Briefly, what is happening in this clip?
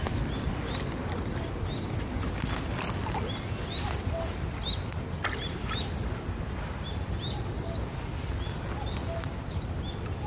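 Outdoor ambience of small birds chirping.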